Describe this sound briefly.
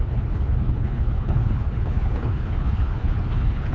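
Car driving on wet city roads in the rain: a steady low rumble with tyre hiss, and several swelling whooshes of traffic passing on the wet road.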